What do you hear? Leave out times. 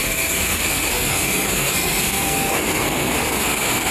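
Self-service wash machine's high-pressure water jet spraying onto a motorcycle: a steady hiss.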